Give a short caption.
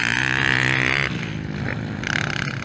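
Motocross bikes' engines racing past, revving up and falling back repeatedly as the riders shift gears and throttle through the track sections.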